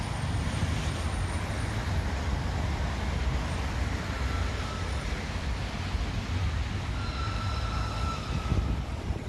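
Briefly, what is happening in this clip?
Passenger train hauled by an EP1M electric locomotive approaching and running past.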